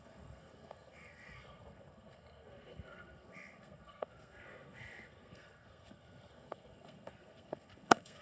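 Crows cawing several times in short arched calls, with one sharp, loud crack near the end.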